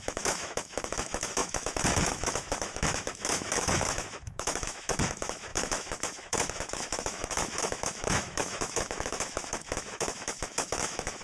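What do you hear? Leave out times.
Rapid, overlapping rifle fire from a line of shooters, a near-continuous crackle of shots with booms mixed in from explosive reactive targets detonating downrange.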